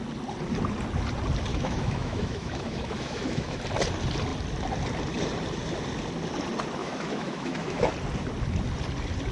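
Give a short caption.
Wind buffeting the microphone over waves washing against breakwater rocks.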